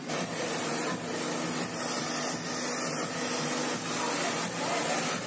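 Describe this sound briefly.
Electric hair clippers humming steadily during a haircut.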